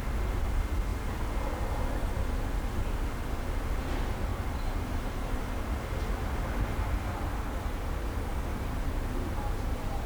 "Saturday afternoon without laughing students but with howling dog in the time of COVID19" Soundscape
Chapter XCIX of Ascolto il tuo cuore, città. I listen to your heart, city
Saturday, June 6th 2020. Fixed position on an internal terrace at San Salvario district Turin, eighty-eight days after (but day thirty-four of Phase II and day twenty-one of Phase IIB and day fifteen of Phase IIC) of emergency disposition due to the epidemic of COVID19.
Start at 4:43 p.m. end at 5:26 p.m. duration of recording 43’22”
Piemonte, Italia, 6 June 2020, ~17:00